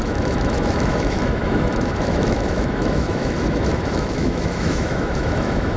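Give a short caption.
Wind buffeting the microphone of a camera on a road bike descending at speed, a loud steady roar mixed with the rush of tyres on asphalt. A faint steady whine runs under it.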